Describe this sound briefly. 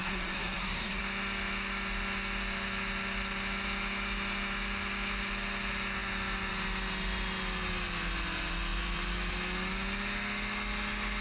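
Rotax engine and pusher propeller of a powered parachute running steadily in flight.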